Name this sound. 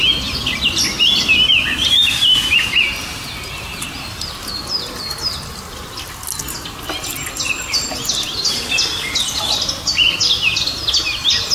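bird song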